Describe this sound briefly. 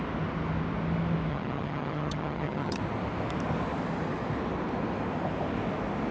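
Electric multiple units running through a busy rail corridor.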